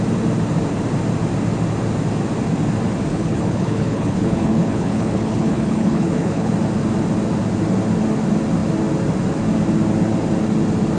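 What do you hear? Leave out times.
Steady engine drone over a constant rushing noise, its tones drifting slowly up and down in pitch.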